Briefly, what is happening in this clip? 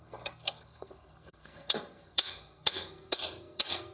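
A three- to four-pound hammer strikes a cold chisel wedged against a 2006 Acura TL's front axle at the transmission, driving out an axle so stubborn it bent the pry bars. A few light taps come first.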